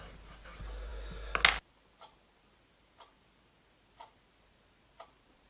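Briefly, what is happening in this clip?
A thin steel hand tool scraping and rasping against the silver-soldered speedometer drive gear held in a vise.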